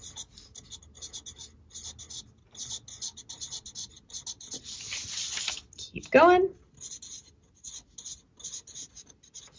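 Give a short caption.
A black Sharpie marker drawing a chain of cursive A's on paper: a quick run of short, faint strokes.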